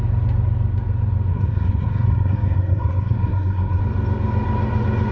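Diesel locomotives of an approaching BNSF freight train, a loud steady engine rumble with a droning tone, growing brighter near the end as the lead units draw near.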